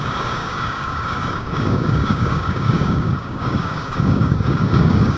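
Wind rushing and buffeting on the microphone as a high-power electric bike with a gearless hub motor rides along, swelling twice, over a steady high whine.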